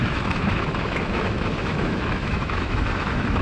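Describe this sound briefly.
Wind rumbling on the microphone over the steady hiss of a bicycle rolling along a snow-covered track, with a couple of sharp knocks from bumps.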